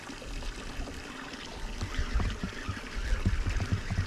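Small waves lapping against a boat's hull, with irregular low rumbles and knocks that grow louder from about two seconds in.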